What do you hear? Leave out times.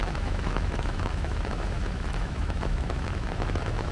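Steady rain falling, with many sharp individual drop hits over an even hiss and a constant low rumble underneath.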